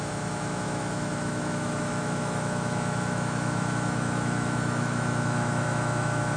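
Steady mechanical drone of carrier flight-deck noise with several held tones under a light hiss, slowly growing a little louder.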